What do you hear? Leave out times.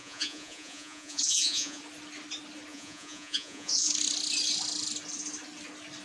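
Caged blue nuthatch calling.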